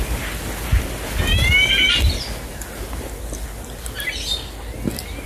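A wild songbird calling: a burst of quick rising chirps at the start and another about a second in, with fainter high calls later, over a low rumble.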